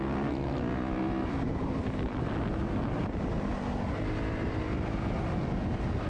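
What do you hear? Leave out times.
Four-stroke dirt bike engine running loud, its pitch rising and falling again and again as the throttle is opened and closed.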